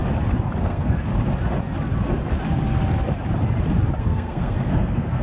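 Steady rushing of floodwater swirling down a whirlpool into a hole in the ground, mixed with wind buffeting the microphone.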